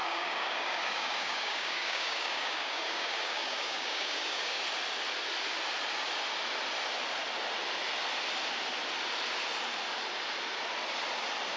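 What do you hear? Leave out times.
Container freight train's wagons rolling past: a steady, even rush of wheels on rails.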